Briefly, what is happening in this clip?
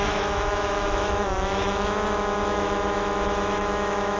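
DJI Mavic 2 Zoom quadcopter's motors and propellers spinning up for takeoff: a steady multi-tone buzzing whine that rises in pitch as it lifts off.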